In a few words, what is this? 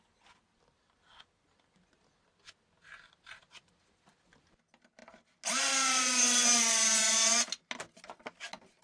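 circular saw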